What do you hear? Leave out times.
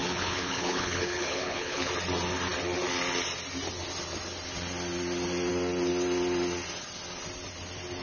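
Pressure washer running: its pump motor hums steadily while the jet of water hisses against the tyre and wheel arch.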